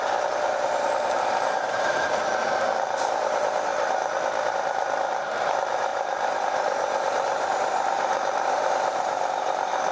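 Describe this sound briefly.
Detroit Diesel Series 60 diesel engine of an MCI D4500 coach bus running steadily under way, heard from inside the bus.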